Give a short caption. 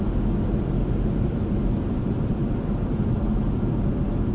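Steady low road and tyre rumble heard inside the cabin of a Toyota Celsior cruising at expressway speed on Bridgestone Regno GR-XII tyres in a tunnel.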